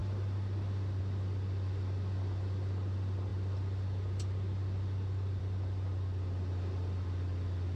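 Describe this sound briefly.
Steady drone of a 1957 Cessna 182 Skylane's six-cylinder Continental O-470 engine and propeller, heard from inside the cockpit at reduced power on final approach.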